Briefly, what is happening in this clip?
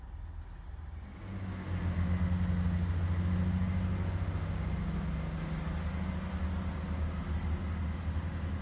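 Class 165 diesel multiple unit pulling away.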